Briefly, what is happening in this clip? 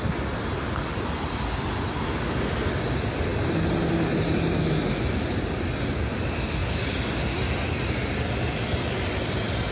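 City street traffic: a steady noise of passing vehicles.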